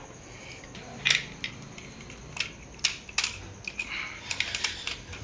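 Light metallic clicks and rattles of a Dodge Dakota 3.7 timing chain being handled and fitted over a camshaft sprocket, irregular and scattered, with a duller bump near the end.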